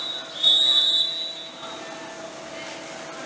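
Referee's whistle blown twice, a short blast then a longer one of under a second, over echoing pool-hall noise. The sound cuts off suddenly near the end.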